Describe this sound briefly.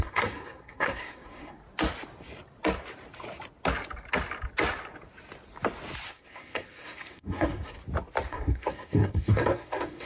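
Small hatchet chopping a dead sapling: a long run of sharp, irregular knocks of wood being struck. Footsteps in snow and rustling come between the strikes.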